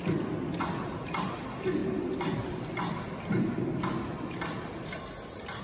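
A steady rhythmic beat, about two a second, echoing around a packed cricket stadium over continuous crowd noise.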